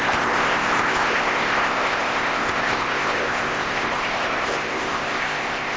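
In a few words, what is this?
audience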